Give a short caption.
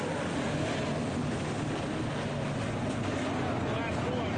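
A pack of dirt modified race cars' V8 engines running hard on the dirt oval, loud and continuous.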